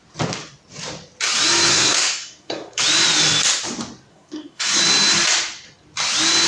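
Cordless drill running in four short runs of about a second each, with small knocks between them: pre-drilling pilot holes for the screws of concealed door hinges.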